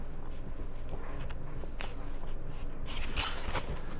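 Paper booklet handled and leafed through: soft rustling with a few light clicks and snaps, the sharpest a little past three seconds in.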